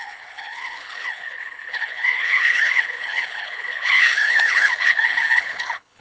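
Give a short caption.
ECX Barrage Gen2 RC crawler's electric motor and gears whining as it pushes through deep snow, the pitch wavering with the throttle.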